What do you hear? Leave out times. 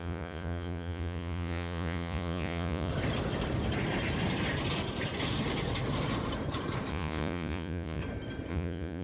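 Slow freight train hauled by three Pacific National mainline diesel-electric locomotives (NR, LDP and TT classes): the diesel engines rumble.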